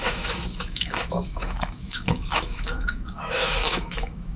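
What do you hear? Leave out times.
Close-miked chewing of green grapes and raw carrot: a steady run of crisp crunches and bites.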